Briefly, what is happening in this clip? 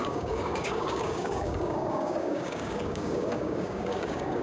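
Self-serve car wash foam brush scrubbing a car's body panels: a steady scrubbing of soapy bristles with foam flowing from the brush, broken by a few sharp clicks and knocks.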